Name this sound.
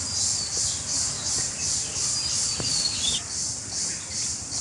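insect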